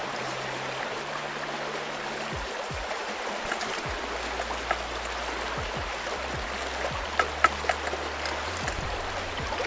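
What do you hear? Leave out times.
Steady rush of running creek water.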